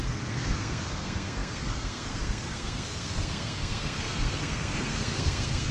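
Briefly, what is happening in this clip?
Steady rain and wind noise on the camera microphone.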